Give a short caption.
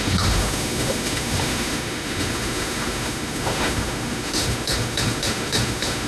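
Spatula scraping and tapping against a frying pan while stir-frying rice, over a low steady sizzle.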